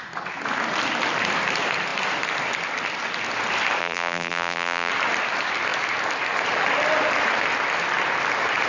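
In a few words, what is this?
applause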